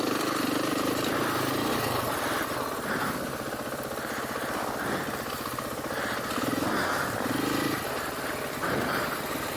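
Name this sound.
dirt bike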